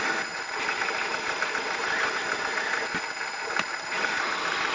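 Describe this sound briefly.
Metal lathe running, its chuck spinning while a lathe tool turns down a thin high-tensile steel rod for a miniature engine valve stem.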